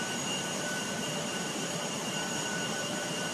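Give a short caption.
Steady machinery noise as a TBL600 towbarless tractor tows an Airbus A380.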